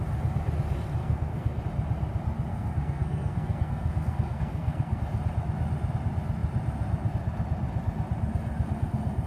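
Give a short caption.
Kubota rice combine harvester running steadily while harvesting.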